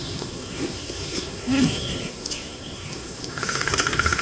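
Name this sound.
bird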